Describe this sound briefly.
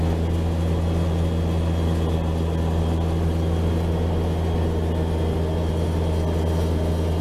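Side-by-side UTV engine running at a steady cruise, heard from inside the open cab: a low drone at an unchanging pitch.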